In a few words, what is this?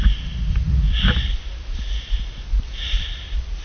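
breathing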